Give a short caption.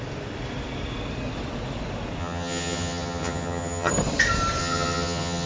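A TER Languedoc-Roussillon electric multiple unit stands at the platform with its onboard equipment running in a steady drone.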